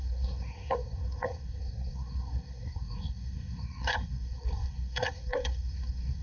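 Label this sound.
water buffalo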